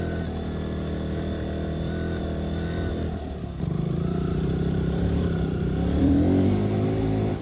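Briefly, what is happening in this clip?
Motorcycle engine running under throttle on a rough dirt trail, recorded close to the bike.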